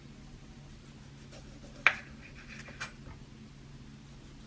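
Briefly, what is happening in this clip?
Small knife and vegetable peeler paring a golden kiwi on a wooden cutting board.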